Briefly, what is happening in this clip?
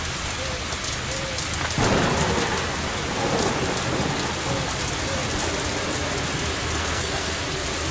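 Steady rain falling.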